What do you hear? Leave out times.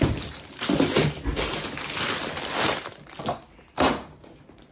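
Plastic grocery packaging crinkling and rustling in irregular bursts as shopping is handled and unpacked from a plastic crate, with a couple of sharper knocks as items are set down.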